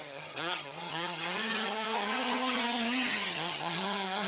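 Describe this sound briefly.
Small two-stroke engines of 1/5-scale HPI Baja RC cars running laps.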